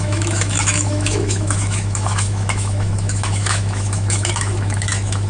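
A spoon clinking and scraping against a metal bowl and pan, many short sharp strikes, as a thick onion-tomato paste is scraped into a simmering curry and stirred in. A steady low hum runs underneath.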